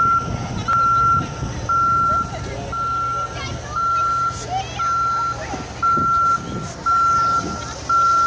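Telescopic boom lift's motion alarm beeping steadily, about once a second, each beep a single high tone about half a second long, over a low steady engine hum.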